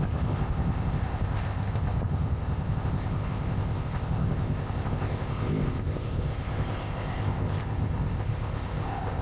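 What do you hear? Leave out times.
A two-wheeler's engine running steadily while riding through city traffic.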